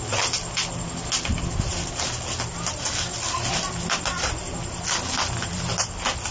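Scissors cutting into the plastic wrap and packing tape of a parcel: irregular faint snips and crinkles, over a steady high whine.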